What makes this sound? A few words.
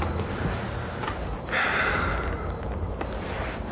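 sigh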